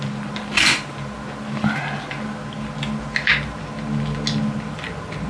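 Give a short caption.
Light plastic clicks and taps as the clear plastic chassis and small gears of a clockwork toy car are handled and fitted together.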